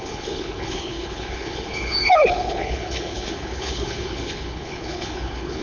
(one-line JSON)
{"title": "Vodopády v zahradě Kinských, Praha, Czechia - Vodárna Kinských", "date": "2022-02-04 17:09:00", "description": "Zvuk oknem vodárenské stavby, která je součástí petřínských pramenů.", "latitude": "50.08", "longitude": "14.40", "altitude": "249", "timezone": "Europe/Prague"}